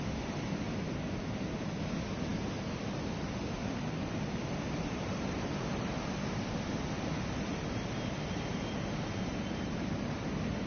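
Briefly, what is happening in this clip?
Steady low rumble and hiss of a large cruise ship's engines and ventilation running at the quay.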